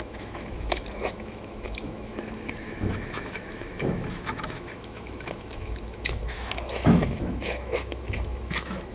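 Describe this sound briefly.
Close-miked mouth sounds of eating Doshirak instant noodles.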